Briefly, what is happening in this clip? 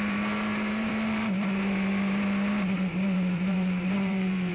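Praga R1T racing prototype's engine heard from inside the cockpit, its note climbing under throttle and dropping sharply at each gear change, again and again through the corners, over a steady hiss of wind and road noise.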